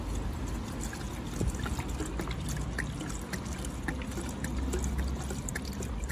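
Red ready-mix antifreeze poured from a plastic jug into a car's coolant expansion tank: a steady trickling pour with small splashes, as the cooling system is refilled.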